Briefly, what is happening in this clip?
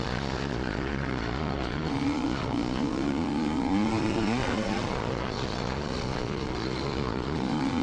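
Motocross bike engine under hard riding, its pitch climbing and dropping again and again as it accelerates, shifts and backs off, over a dense rushing noise of wind on the microphone.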